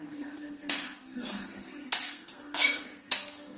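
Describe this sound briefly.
A spatula scraping roasted sesame seeds out of a kadhai (wok) onto a plate.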